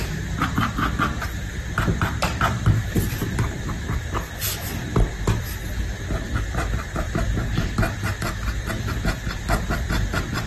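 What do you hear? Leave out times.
Paint marker tip dabbing and scratching against a plastic light switch cover in many quick, light strokes, laying down grass, over a faint steady low hum.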